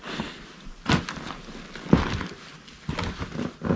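Footsteps on a wooden floor strewn with broken boards and debris, about one step a second, each a short knock with a crunch of rubble underfoot.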